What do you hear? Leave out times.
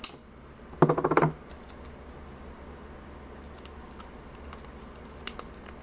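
Brown packing tape being pulled and pressed around a folded paper strip: scattered light clicks and crinkles.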